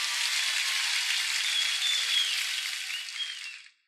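Studio audience applauding, fading out near the end.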